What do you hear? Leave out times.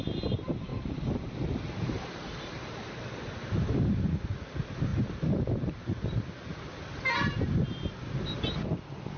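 Swollen floodwater rushing over rocks, with gusty wind buffeting the microphone.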